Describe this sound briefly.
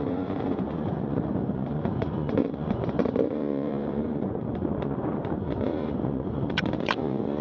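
Enduro motorcycle engine running under load on a dirt trail, its pitch rising and falling constantly with the throttle. Clatter from the bike runs throughout, with a few sharp clicks.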